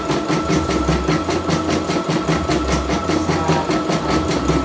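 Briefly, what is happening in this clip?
CNY E960 computerised embroidery machine stitching out a design: the needle running at a fast, even rhythm over the steady hum of its motor.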